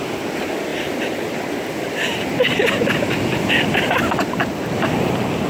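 Ocean surf washing onto a sandy beach, a steady rushing noise with some wind on the microphone. Through the middle, short high calls from a flock of gulls flying over the surf.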